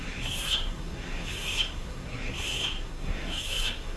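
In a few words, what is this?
breathing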